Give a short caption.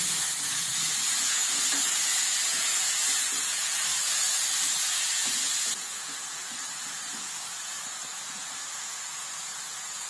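Ground meat sizzling in oil with chopped garlic and onion in a frying pan, broken up and stirred with a wooden spoon.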